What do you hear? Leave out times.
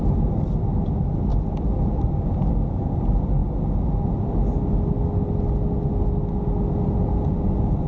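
Jet airliner cabin noise at a window seat in flight.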